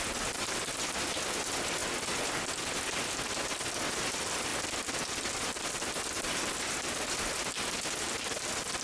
Herserange, France - Rain symphony - III - Presto
This is a one hour sound of the rain onto the gigantic roofs of an abandoned factory. This warehouse is the Herserange wire drawing plant, located in Lorraine, France. It has been in a state of abandonment for 20 years. In 1965, Longwy area was the lifeblood of 26,000 steelmakers. Today, absolutely everything is dead. Areas are devastated, gloomy and morbid.
Fortunately, I had the opportunity to make a poetic visit, since I had the rare and precious opportunity to record the rain in all its forms. The gigantic hangar offers a very large subject, with many roof waterproofing defects.
I made two albums of this place : a one-hour continuity of rain sound (the concerto) and a one-hour compilation of various rain sounds (the symphony). Here is the sound of the symphony.
III - Presto